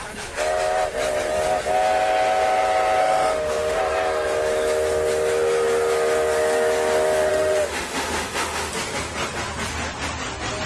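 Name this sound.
train whistle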